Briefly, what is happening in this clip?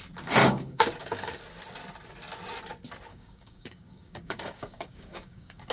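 Scattered knocks and clatters.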